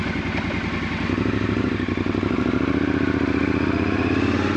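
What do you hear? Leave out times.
Triumph Scrambler 1200 XC's 1200 cc parallel-twin engine heard from the rider's seat.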